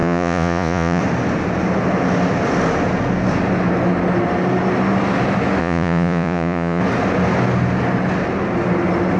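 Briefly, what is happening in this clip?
Track maintenance machine working on the ballast, its engine and machinery running steadily with a low hum.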